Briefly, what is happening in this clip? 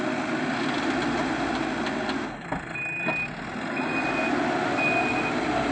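Manitou backhoe loader's diesel engine revving up and settling back again and again as it works the front bucket and shuttles back and forth. Its reversing alarm beeps in several short runs of evenly spaced high beeps while it backs up.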